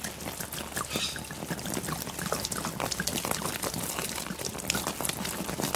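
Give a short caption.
A stream of water poured onto the rubber-coated nylon lid of an ALICE pack, splashing steadily on the sealed fabric: a water test of the Flex Seal waterproofing.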